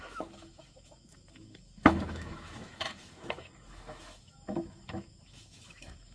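Farm animals calling, with a short clucking call near the start, and a loud knock about two seconds in followed by several smaller knocks.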